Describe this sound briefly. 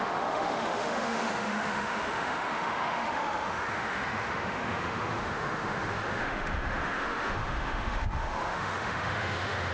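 Boeing 787-9 airliner's twin jet engines on landing approach: a loud, steady roar.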